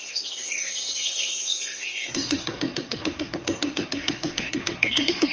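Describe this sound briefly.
Birds chirping.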